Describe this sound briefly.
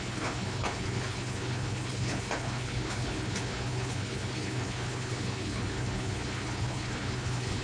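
Chicken gravy sizzling and bubbling in a frying pan.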